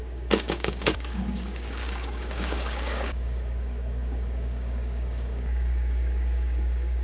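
Plastic fish bag crinkling a few times, then water and fish poured from the bag into a plastic bucket for about three seconds. After the pour stops there is a steady low hum.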